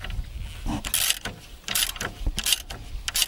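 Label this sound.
ratchet wrench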